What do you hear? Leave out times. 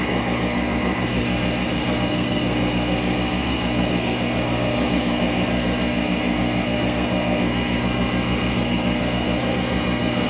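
Nespresso coffee machine brewing: a steady machine whir over a fast, even low pulsing.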